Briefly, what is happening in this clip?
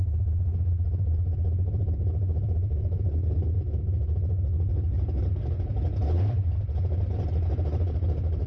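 Engine of a Hallett long-deck flatbottom boat running loud and steady while underway, with water noise off the hull.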